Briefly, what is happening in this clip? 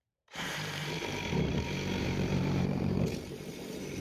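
MAKO cordless reciprocating saw with a metal-cutting blade cutting through steel nails, a screw and a 14 mm bolt.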